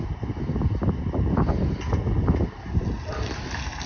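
Wind buffeting the phone's microphone: an irregular low rumble that comes in gusts, strongest in the middle.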